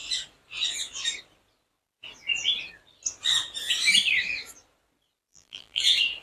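Small caged songbirds chirping and twittering in short bursts with brief silent gaps between them.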